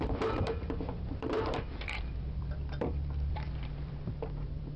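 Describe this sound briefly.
Punch-down tool snapping as it seats and trims twisted-pair wires into the insulation-displacement slots of a 110 connecting block.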